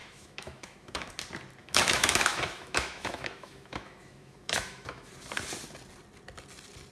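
Handling of a plastic bag of Korean chili powder and a measuring cup: crinkly plastic rustles, loudest about one and a half seconds in, among light taps and clicks.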